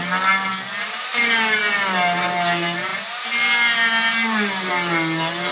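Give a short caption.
Angle grinder with an extension shaft and a sanding cup disc, running while it sands the hollow of a mango-wood bowl. The motor whine wavers up and down in pitch as the load changes, over the hiss of the abrasive on the wood.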